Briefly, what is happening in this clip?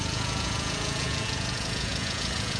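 Subaru Sambar's EN07 660 cc four-cylinder engine idling steadily, heard up close at the open engine hatch.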